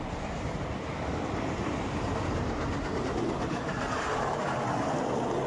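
Street traffic noise: a steady rumble that grows louder past the middle.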